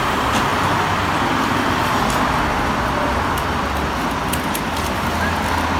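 Steady outdoor urban background noise with a low hum and a few faint clicks.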